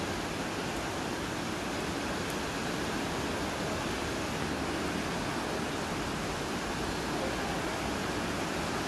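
Steady, even rushing ambience of a subway station platform, with no distinct events.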